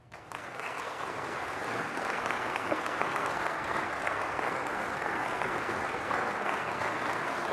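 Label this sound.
applause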